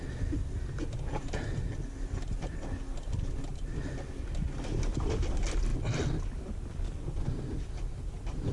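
Motorcycle going down a rough dirt track: a constant low rumble of wind on the microphone and tyre noise, with irregular knocks from the suspension and stones.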